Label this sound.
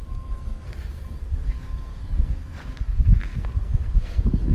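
footsteps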